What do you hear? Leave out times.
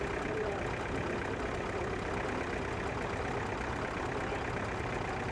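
Vintage tractor engines idling steadily, the nearest a grey 1952 Ferguson T20.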